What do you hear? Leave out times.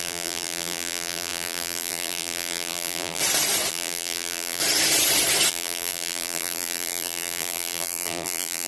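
CNC laser cutting machine cutting sheet metal.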